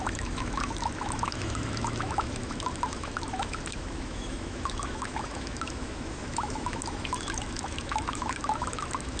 Casa del Reloj, fountain, thin stream
21 November 2010, ~14:00